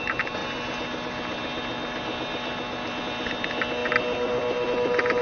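NEMA 17 stepper motor running at a constant step rate on a Pololu driver, giving a steady pitched hum. The hum grows louder in the second half as the driver current is turned up.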